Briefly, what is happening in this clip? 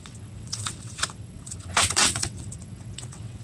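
Adhesive tape ripped off a roll in short pulls, a handful of times with long pauses between, along with small snips and handling sounds as the strips are cut with scissors.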